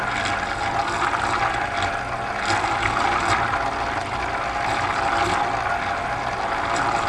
Sound effects > Natural elements and explosions
WATRMvmt-Blue Snowball Microphone, CU Swirling Nicholas Judy TDC
water, gurgle, Blue-Snowball, swirl, Blue-brand